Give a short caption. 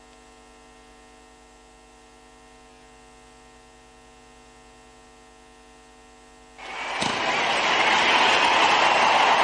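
Steady electrical mains hum from the sound system, a stack of unchanging tones.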